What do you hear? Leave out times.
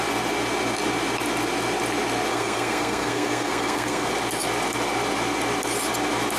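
Scattered faint metallic clicks and ticks of steel tweezers working in a brass lock-cylinder plug as pins are picked out of the chambers.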